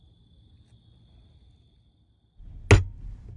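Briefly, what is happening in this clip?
Shell of a hard-boiled egg being cracked on a cutting board.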